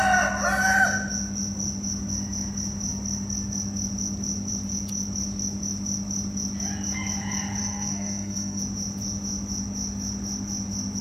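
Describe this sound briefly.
Crickets trilling steadily over a low hum.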